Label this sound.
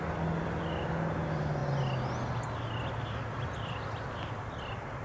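bird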